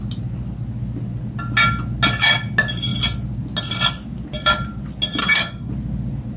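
Metal spoon and fork scraping and clinking against a ceramic plate while cutting and scooping food. About seven short ringing strokes come in quick succession between about two and six seconds in.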